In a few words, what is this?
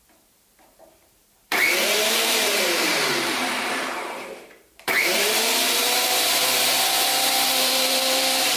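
planer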